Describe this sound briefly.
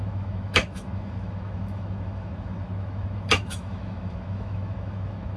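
Kitchen knife chopping small potatoes on a cutting board.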